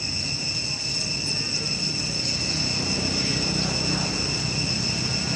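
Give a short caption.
A steady high insect drone at two fixed pitches runs throughout.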